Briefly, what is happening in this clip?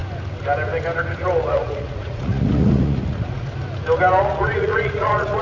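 Indistinct talking, quieter than the commentary around it, with short low rumbles between the phrases.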